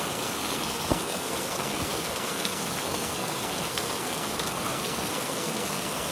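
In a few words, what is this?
rain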